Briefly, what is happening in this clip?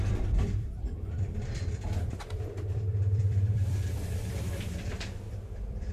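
1980s UKM passenger lift.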